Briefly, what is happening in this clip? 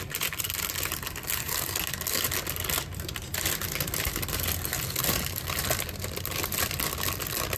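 Clear cellophane bag crinkling and rustling as hands open and fold it, a dense run of small crackles.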